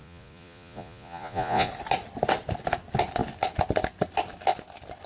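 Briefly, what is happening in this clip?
Plastic stir stick scraping and clicking inside a plastic cup as sticky slime is stirred.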